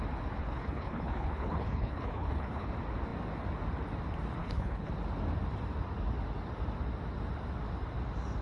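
Steady low rumble and hiss of wind buffeting the microphone outdoors, with no distinct events.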